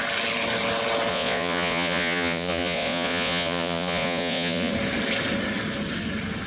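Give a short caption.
Eurocopter EC135 T2+ twin-turbine helicopter lifting off and climbing away: a steady, loud rush of rotor and turbine noise, with a humming tone coming in past the midpoint.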